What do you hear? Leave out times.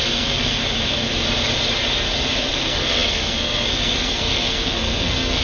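Steady running noise of a Taiwan Railway ordinary-class passenger train, heard from inside a non-air-conditioned coach: a constant hiss over the rumble of the wheels on the rails.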